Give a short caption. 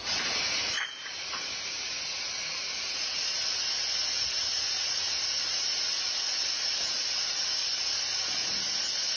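Multi-head bottle filling machine filling a row of glass bottles.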